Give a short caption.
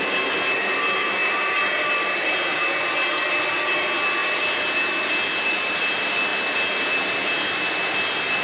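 Three-rail O-gauge model trains running on the layout track: a steady rolling rumble of metal wheels on the rails.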